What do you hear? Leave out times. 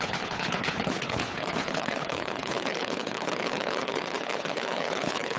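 Aerial firework shells bursting during a display: a dense, continuous run of sharp bangs and pops in quick succession.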